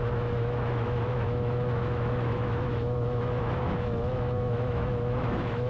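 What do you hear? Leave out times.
30 hp two-cylinder racing outboard on a tunnel-hull race boat, heard from on board, running flat out at a steady pitch.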